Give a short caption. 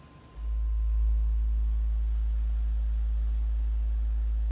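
Truck's car-audio subwoofers playing a steady, very loud 54 Hz test tone (a "burp") at about 142 to 143 dB, driven by roughly 105 watts of amplifier power.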